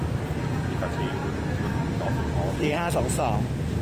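Passenger coaches of a train rolling slowly past, with a steady low rumble of wheels on rail.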